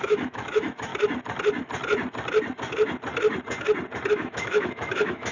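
Old black stationary diesel engine running steadily, with an even, slow exhaust beat of about two thumps a second and mechanical clatter between the beats.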